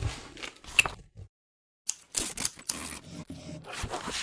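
Cardboard and paper being handled: short bursts of scraping and crinkling, a brief dead break about one and a half seconds in, then a denser run of scraping and rustling as a cardboard box is opened.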